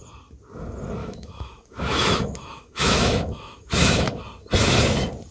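A man blowing hard into a small wood fire under a cooking pot to fan the embers: four long puffs of breath about a second apart, starting about one and a half seconds in, with quieter breathing before them.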